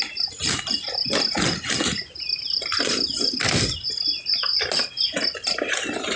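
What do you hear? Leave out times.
Pieces of cut sugarcane knocking and clattering as they are gathered by hand and packed into woven sacks, with scattered sharp knocks.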